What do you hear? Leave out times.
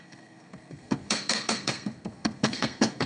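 Kitchen knife chopping soy-marinated tuna into a coarse paste on a cutting board, the blade tapping sharply on the board.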